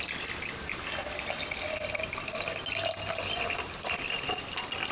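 Apple cider vinegar pouring in a thin stream from a bottle into a glass mason jar, splashing onto rusty steel studs and nuts as the jar fills.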